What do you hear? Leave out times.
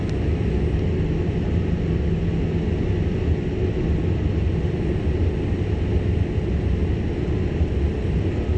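Jet airliner cabin noise heard at a window seat in flight: a steady, loud low rumble of engines and rushing air that holds even throughout.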